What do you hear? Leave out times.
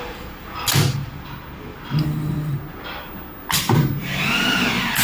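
Automatic blower-wheel welding machine: several sharp metallic clacks as the workpiece is set and clamped.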